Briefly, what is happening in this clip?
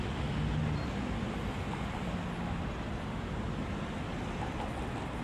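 Tram running on its rails: a steady rumble with a whine that rises and falls.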